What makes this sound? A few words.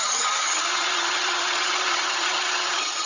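circular saw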